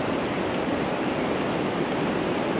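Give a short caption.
Steady, even rush of sea surf breaking on the shore, with no distinct events in it.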